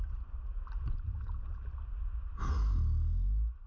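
Sea water sloshing and lapping around a camera held at the surface, with a steady low rumble. About two and a half seconds in, a louder rushing burst lasts about a second and then cuts off.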